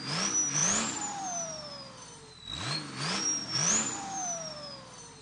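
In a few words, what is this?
turbocharger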